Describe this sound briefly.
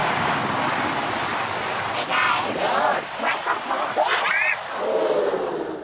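Crowd cheering.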